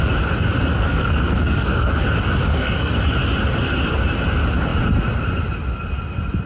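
A train passing at speed: a steady rushing noise that fades away near the end as it recedes.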